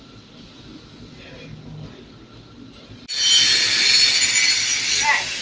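Low shop background sound. About halfway through it is cut off abruptly by a handheld electric angle grinder running loudly against the steel go-kart frame, a steady high whine with grinding noise.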